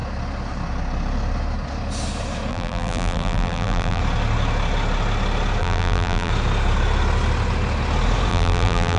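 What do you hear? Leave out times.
Tractor-trailer's diesel engine running loud and steady with a deep, even drone.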